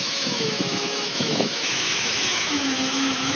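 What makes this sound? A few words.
woodworking tool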